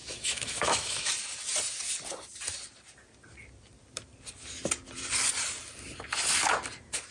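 Pages of a paperback colouring book being turned by hand: faint paper rustling and swishing as the hand slides over the pages, the loudest swish near the end.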